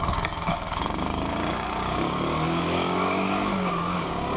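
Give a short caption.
Motorcycle engine running.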